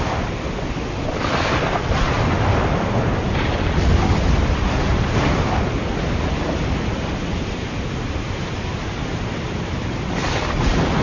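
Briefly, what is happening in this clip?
Heavy thunderstorm.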